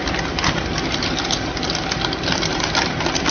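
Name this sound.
plastic bag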